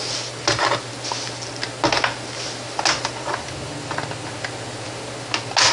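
A few scattered sharp clicks and taps of fingers handling the plastic underside of a laptop, working at its battery cover; the loudest click comes near the end.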